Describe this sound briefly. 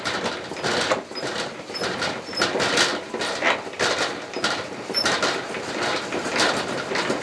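Hand-cranked four-frame stainless-steel honey extractor spinning with a continuous rapid metallic rattle and clatter. The machine is not anchored and stands on soil, so it shakes as it turns.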